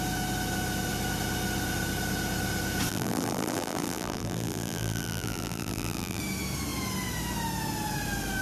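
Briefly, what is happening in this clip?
2006 Trailblazer SS's LS2 V8 running a wide-open nitrous pull on a chassis dyno.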